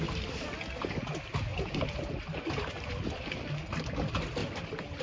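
Small waves lapping against a floating dock and the hull of a moored boat: a steady wash of water with many small splashes and knocks, over a low rumble.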